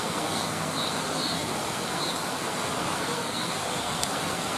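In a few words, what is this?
outdoor ambience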